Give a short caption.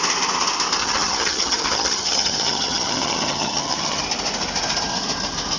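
Massey Ferguson 240 tractor's three-cylinder diesel running under load as it drives a front-mounted reaper through standing wheat, with a steady mechanical clatter.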